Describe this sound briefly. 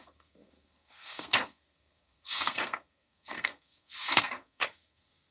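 Pages of a thin paperback picture book being turned by a small child's hand.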